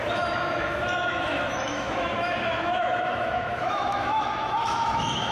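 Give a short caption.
Basketball game sound echoing in a gym hall: a basketball dribbled and bouncing on the hardwood court, with players and spectators calling out.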